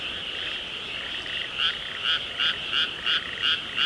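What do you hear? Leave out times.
Dense chorus of frogs calling from flooded rice paddies.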